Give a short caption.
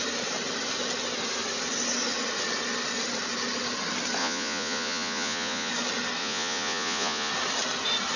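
Kubota ER470 combine harvester running steadily while harvesting rice.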